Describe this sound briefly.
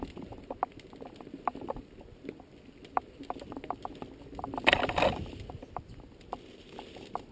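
Mountain bike descending a rocky dirt singletrack: tyres rolling and crunching over stones and gravel, with a steady run of small clicks and rattles from the bike over the bumps.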